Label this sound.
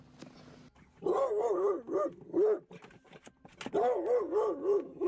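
dog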